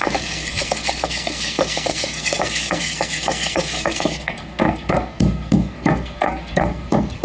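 Stone pestle pounding roasted coriander seeds in a stone mortar, crushing them to a coarse powder. Quick, light strikes at first, then from about halfway steady, heavier strikes about three a second.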